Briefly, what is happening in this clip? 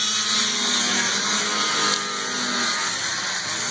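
Vintage racing snowmobiles' two-stroke engines running at high revs as they race past.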